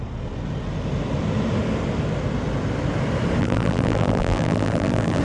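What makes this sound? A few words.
truck engine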